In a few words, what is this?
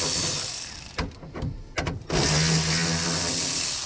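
electric ratchet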